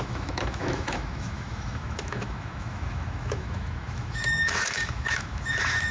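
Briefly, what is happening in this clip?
Metal tools and parts clinking and scraping during hand work under a car's hood: scattered light clicks and knocks.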